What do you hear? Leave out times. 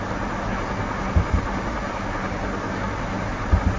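Steady low background hum.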